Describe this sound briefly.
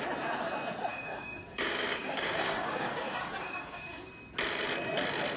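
Telephone ringing.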